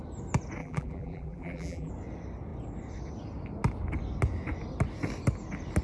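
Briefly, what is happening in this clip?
Football kept up with the feet.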